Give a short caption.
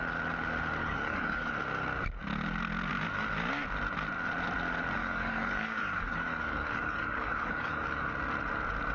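Yamaha YZ450F's single-cylinder four-stroke engine running hard as the bike is ridden around a dirt motocross track. The revs rise and fall over and over with the throttle.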